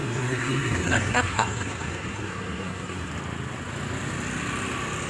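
Steady outdoor traffic noise: a constant low rumble with hiss, no single vehicle standing out.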